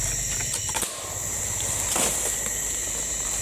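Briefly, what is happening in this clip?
Sharp cracks of a scoped air rifle being fired.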